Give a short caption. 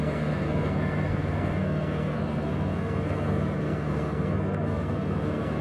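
Kubota DC-70 rice combine harvester running steadily as it cuts rice, its diesel engine holding a constant note under load.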